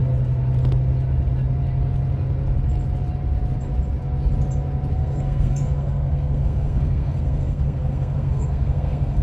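Scania K410EB6 coach's 13-litre six-cylinder diesel heard from inside the cabin while under way: a steady low drone with a faint whine that rises slowly in pitch.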